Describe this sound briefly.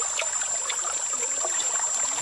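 Shallow stream running over stones, a steady water rush throughout, with a steady high-pitched whine above it and scattered small clicks.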